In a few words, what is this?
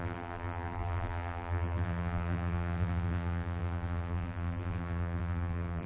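vehicle engine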